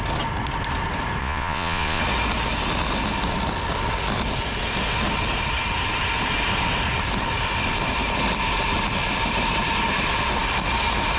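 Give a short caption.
Steady wind rushing over a bike-mounted camera's microphone while cycling on the road, with a constant whine running underneath.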